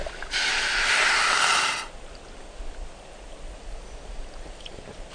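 Water pouring into a cooking pot of dehydrated spaghetti as a steady hiss for about a second and a half, then stopping sharply.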